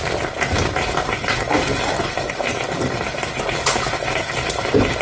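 Grated tomato and onion purée bubbling and crackling as it cooks in a hot pot with fried lamb, with a soft knock near the end.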